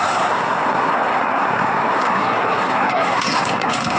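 BMX bike tyres rolling on skatepark concrete with a steady hiss, then a sharp metal clack about three and a half seconds in as the bike hits the steel rail for a grind, followed by a few lighter clicks.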